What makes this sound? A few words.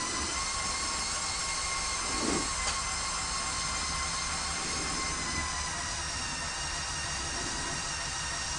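toy motor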